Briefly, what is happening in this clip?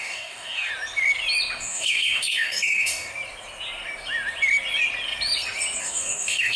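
A chorus of many birds calling at once, overlapping quick chirps and short whistled notes, over a faint steady high hiss.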